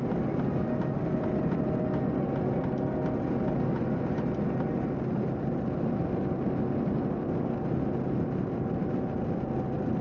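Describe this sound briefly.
Kawasaki KLR 650's single-cylinder engine running steadily at highway cruising speed, under a steady rush of wind noise.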